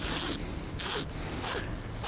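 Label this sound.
clothing rustle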